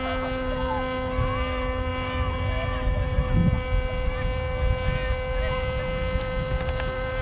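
Steady electrical hum in the recording, a constant buzzing tone with overtones, over a low rumble of wind on the microphone.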